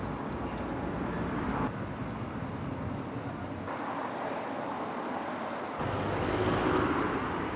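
Street traffic noise: a steady rush of passing cars that swells about seven seconds in, then fades out.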